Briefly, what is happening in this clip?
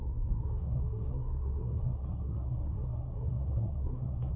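DAF lorry's diesel engine running as the truck drives along, with tyre and road noise, heard from the cab.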